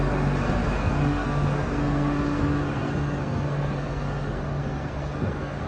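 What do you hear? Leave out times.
Freight train of loaded open wagons hauled by a red locomotive rolling past slowly, a steady low hum from the locomotive over the rumble of wheels on the rails, fading as it pulls away.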